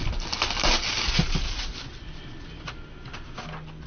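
Clear cellophane wrap being crinkled and pulled off a trading-card box. The crackling is loudest about a second in and thins to a few faint rustles over the last two seconds.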